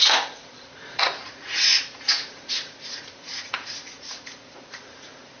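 Metal flashlight head being screwed back onto its battery tube by hand: threads scraping and clicking, with a few strong rasps in the first two seconds, then lighter clicks that fade away.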